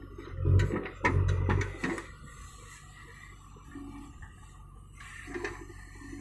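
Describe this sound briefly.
JCB 3DX backhoe loader working: soil tips from the backhoe bucket onto a spoil heap.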